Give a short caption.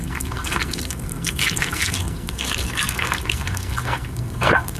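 Water pouring into a metal basin of cut fish steaks.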